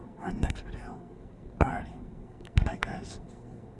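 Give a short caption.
A man whispering close to the microphone in short phrases.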